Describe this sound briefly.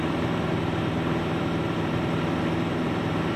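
Single-engine piston aeroplane's engine and propeller running steadily in level flight, a constant drone heard from inside the cockpit.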